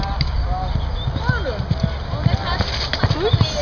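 A pony's hooves thudding on a sand arena as it goes past at a brisk pace, a series of irregular dull beats that grows clearer in the second half.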